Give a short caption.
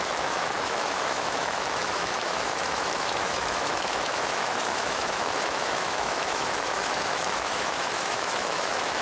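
Heavy rain falling steadily, a dense even hiss that does not let up.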